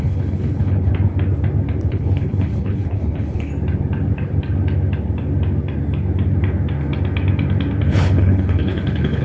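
A boat's engine running steadily with a low hum, overlaid by a rapid, regular ticking of about four or five strokes a second. A brief hiss about eight seconds in.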